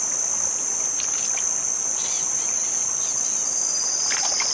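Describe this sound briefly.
Continuous high-pitched drone of insects.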